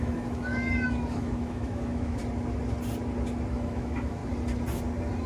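A cat meows once, briefly, about half a second in, over a steady low hum.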